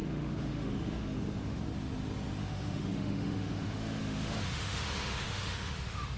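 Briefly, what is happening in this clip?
ATV engine revving under load as the quad pushes through deep muddy water, its pitch rising and falling.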